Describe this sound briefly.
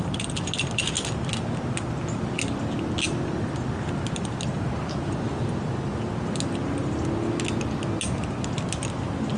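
Metal climbing hardware (carabiners and a rope device on a climbing harness) clicking and clinking as the rope is handled.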